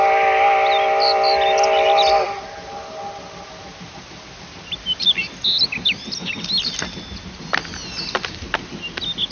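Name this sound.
train horn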